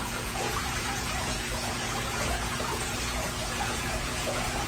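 Steady trickling, running water in a fish tank, with a faint low hum underneath.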